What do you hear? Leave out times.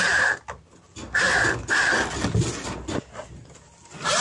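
Cordless drill running against the plastic can in several bursts.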